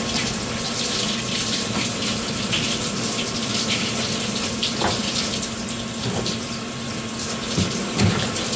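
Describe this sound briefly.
A kitchen knife knocking sharply on a plastic cutting board several times.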